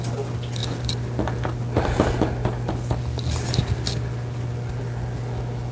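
Light clicks and clinks of small hard painting tools being handled: a cluster in the middle and a few sharper clinks about three and a half seconds in, over a steady low hum.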